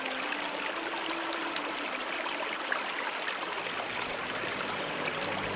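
Shallow stream running over stones: a steady rush of flowing water.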